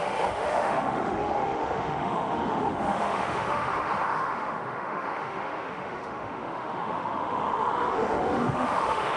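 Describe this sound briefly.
Several cars pass on a highway with tyre and wind noise swelling and fading.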